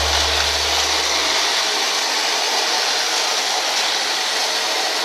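Philips EasyStar FC8802 robot vacuum running, giving a steady whirring hiss as it moves along the floor.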